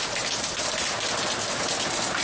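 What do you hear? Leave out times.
Heavy rain pouring down, a dense hiss full of close drops pattering and spattering.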